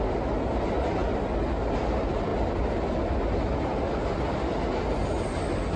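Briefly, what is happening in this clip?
Vintage R9 subway car running along the track, heard from inside the car as a loud, steady rumble.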